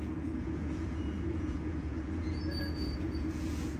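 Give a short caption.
Irizar ie tram electric bus standing at a stop, its onboard equipment giving a steady low hum.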